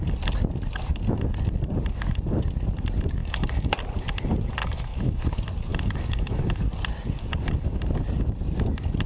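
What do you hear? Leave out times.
Cyclocross bicycle jolting and rattling over rough, bumpy grass and dirt, heard from a camera on the handlebars: many sharp knocks over a steady low rumble.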